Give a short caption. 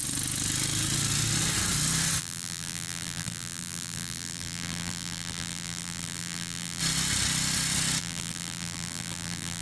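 Wolf-Garten riding mower engine running steadily while it mows tall grass.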